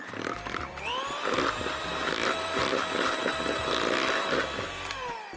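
Philips electric hand mixer spinning up, running steadily with its beaters clattering in a bowl of butter and vanilla sugar being creamed until fluffy, then winding down near the end.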